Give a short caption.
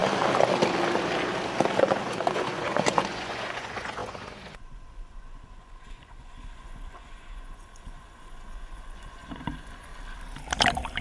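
Volkswagen Touareg SUV wading through a muddy water crossing.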